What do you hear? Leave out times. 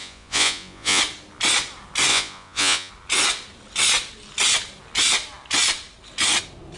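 A hand file rubbing on a metal crank arm.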